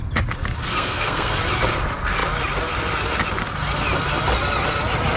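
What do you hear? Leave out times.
Huina RC dump truck's small electric motors and gears whirring as the tipper bed stands raised and the truck rolls over gritty concrete, with a few sharp clicks.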